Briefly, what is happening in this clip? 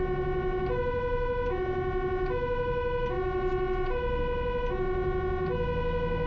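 Fire truck's two-tone siren, alternating evenly between a low and a high note, heard from inside the cab over the low drone of the truck's engine.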